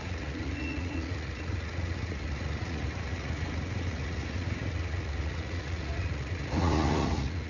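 Diesel engine of a loaded Ashok Leyland ten-wheeler truck running with a steady low rumble as it creeps around a tight hairpin bend. A louder hiss-like burst lasting under a second comes about six and a half seconds in.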